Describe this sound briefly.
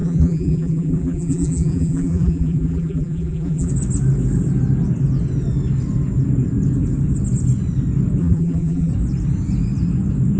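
Outdoor dusk ambience.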